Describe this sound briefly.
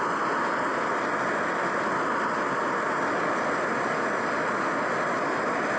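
Bernzomatic air/propane hand torch burning into a small furnace's firebox: a loud, steady, even rush of flame noise.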